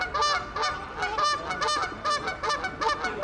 Lac de Saint Mandé
Lac de St Mandé
Belle après-midi du mois de Mars